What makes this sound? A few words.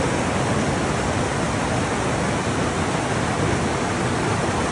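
waterfall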